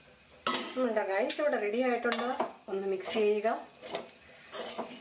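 A metal spoon stirring and tossing fried rice in a metal kadai, scraping and clinking against the pan in a string of squeaky, pitched strokes. It starts about a second in.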